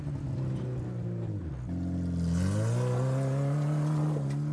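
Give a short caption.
Suzuki Samurai's four-cylinder engine revving up and easing off over and over, its pitch rising and falling several times as the little 4x4 is driven around on dirt.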